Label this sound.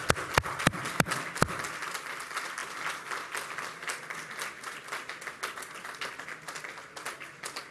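crowd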